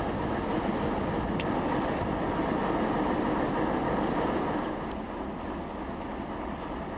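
Steady rumbling noise that eases slightly about four and a half seconds in.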